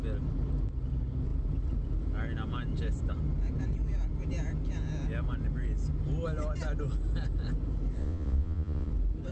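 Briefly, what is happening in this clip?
Steady low rumble of a car's engine and tyres heard from inside the cabin while driving at road speed, with voices talking over it on and off.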